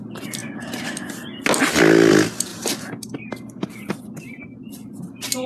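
Small clicks, knocks and rustles of objects being handled while rummaging through a box, with one sharp click and then a short, loud vocal sound, like a hum or 'ooh', about one and a half seconds in.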